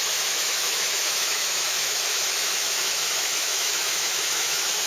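Mountain stream rushing and splashing over rocks in a small cascade: a steady rush of water.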